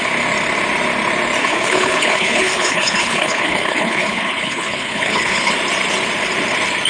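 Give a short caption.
Go-kart engine running through a lap, its pitch rising and falling through the corners, with tyres squealing on the smooth track surface. A few brief knocks occur.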